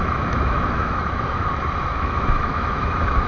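Motorcycle riding noise heard from on the bike: a steady engine drone over an uneven low wind rumble on the microphone.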